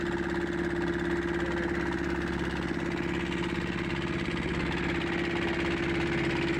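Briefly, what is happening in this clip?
Fishing boat's engine running steadily while the boat trolls, with wind and water noise.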